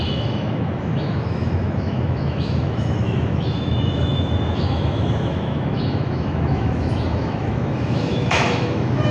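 Small birds chirping off and on over a steady low hum, with a single sharp knock a little before the end.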